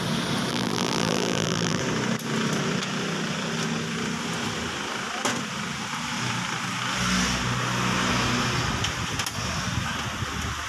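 An engine running steadily at idle, with a few light clicks about two, five and nine seconds in.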